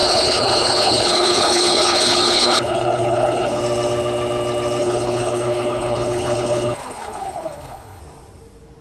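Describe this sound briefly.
A few light metal clicks.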